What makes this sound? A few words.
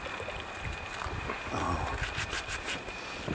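footsteps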